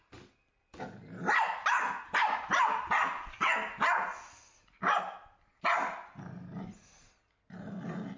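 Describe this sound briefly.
Shih Tzu barking repeatedly at a cardboard box in play, sharp barks coming in quick runs separated by short pauses.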